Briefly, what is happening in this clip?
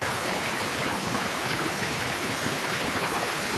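Mountain river rushing over boulders in white-water rapids, a loud, steady wash of water noise.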